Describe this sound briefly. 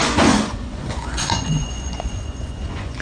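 Pit bull chewing a raw carrot: scattered crisp crunches and snaps.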